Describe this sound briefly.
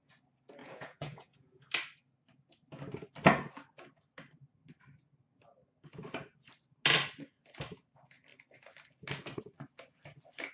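A sealed Upper Deck Premier hockey card box being handled and opened: irregular bursts of crinkling and rustling packaging, with sharp knocks and clicks as the box and its pack are set down on a glass counter.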